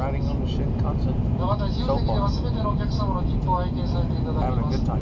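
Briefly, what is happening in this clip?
Cabin noise of a Shinkansen bullet train running at speed: a steady low rumble, with indistinct voices talking throughout.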